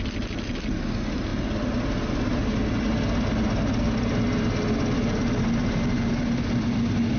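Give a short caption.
Slow-moving train of Class 73 electro-diesel locomotives and snow-and-ice treatment wagons passing, its wheels running on the rails. The rumble grows steadily louder as the train nears.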